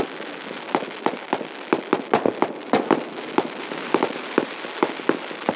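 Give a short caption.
Aerial fireworks shells bursting.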